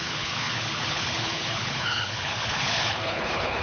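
Jet airliner engines at takeoff power: a steady, wide rush of noise. The highest hiss falls away about three seconds in.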